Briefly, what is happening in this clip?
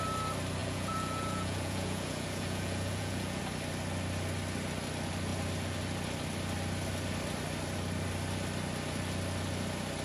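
Machinery running steadily: the engines of a skid-steer loader and a portable generator hum at idle.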